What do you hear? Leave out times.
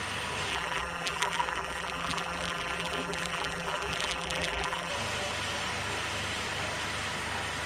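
Metal-cutting lathe running slowly with a hole saw cutting through metal plate.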